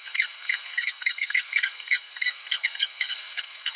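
Penguins calling: a quick, uneven run of short high squawks, several a second.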